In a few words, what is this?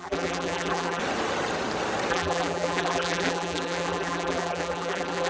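water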